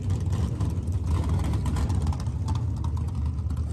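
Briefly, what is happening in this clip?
A drag-racing vehicle's engine revs hard as it pulls away, its pitch rising with a couple of dips and fading into the distance.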